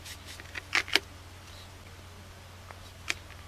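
A few light clicks and knocks of sharpening stones and a diamond lapping plate being handled and set down: two sharp ones about a second in and one more near the end. A steady low hum runs beneath.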